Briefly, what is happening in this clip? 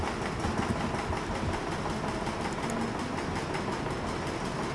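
Steady, unbroken rumbling noise with a faint high whine, like machinery or traffic, and a few faint clicks.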